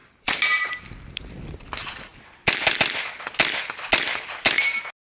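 Pistol-caliber carbine firing about seven shots: one, then a quick burst of three, then three more spaced about half a second apart. Several shots are followed by the ring of hit steel targets. The sound cuts off suddenly after the last shot.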